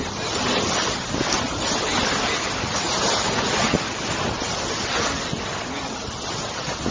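Steady rush of wind and water as a sailboat heels under sail, the bow wake washing along the hull and wind buffeting the microphone, with a few brief louder splashes.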